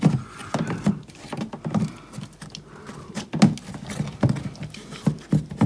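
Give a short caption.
Irregular knocks, clicks and clunks of a car part and tools being handled as the part is fitted back into place.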